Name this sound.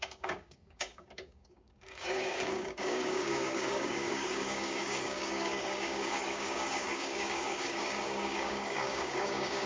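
power driver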